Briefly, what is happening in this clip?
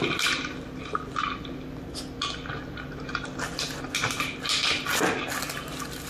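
Bichon Frise puppies working treat-dispensing toys: a treat ball nosed and rolled so its treats rattle, and chewing and mouthing on a broccoli-shaped treat toy.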